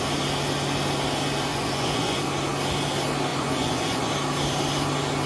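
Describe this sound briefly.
Electric Aire Model R push-button hand dryer starting up and running.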